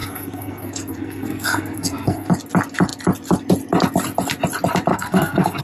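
Spoon beating thick cake batter in a glass mixing bowl, mixing in the flour: quiet at first, then from about two seconds in a quick, even run of strokes at about four a second.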